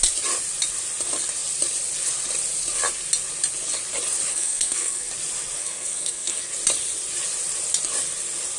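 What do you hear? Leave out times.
Chopped onions and green chillies sizzling in hot oil in a pressure cooker as they fry.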